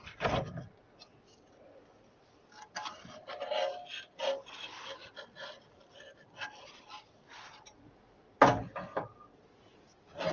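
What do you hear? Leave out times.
A PS5's metal motherboard shield plate being worked loose and lifted off the console by gloved hands: irregular scraping and rubbing of sheet metal against the casing, with scattered sharp clicks.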